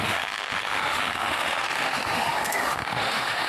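A large two-line stunt kite with a 3.3 m wingspan whooshing steadily as it tears through strong wind, over heavy wind buffeting on the microphone.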